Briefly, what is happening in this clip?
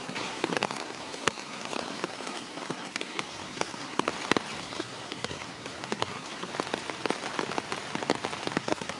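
Steady rain falling on shallow standing water and wet stone paving, a dense even hiss dotted with many separate sharp drop ticks.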